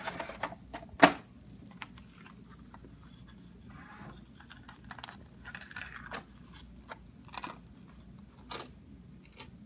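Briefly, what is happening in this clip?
Epson inkjet printer feeding and printing a card stock invitation.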